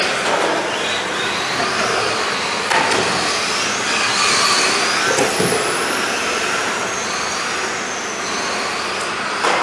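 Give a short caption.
Several electric RC model cars racing in a hall: their motor whines overlap, rising and falling in pitch as they accelerate and slow through the corners, over steady tyre noise.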